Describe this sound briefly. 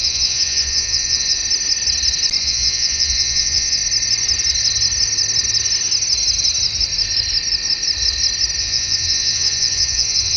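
Night chorus of crickets and other insects: a dense, fast-pulsing high trill over steadier lower chirring.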